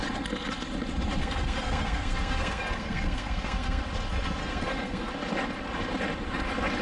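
Loaded pulk sleds dragging and scraping over crusty snow, a continuous rumbling drag, with the irregular crunch of snowshoe steps.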